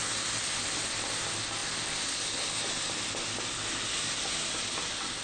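Chicken strips, sliced mushrooms and onion sizzling steadily in a wok on high heat, stirred with a wooden spatula that scrapes against the pan now and then.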